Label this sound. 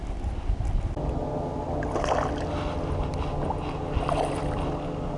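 boat motor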